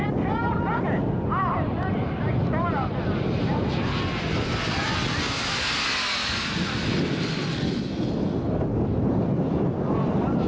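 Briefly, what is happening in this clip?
Racing motorcycle engines running at speed as bikes go past on the track. The sound comes in several waves that swell and fade, with wind buffeting the microphone.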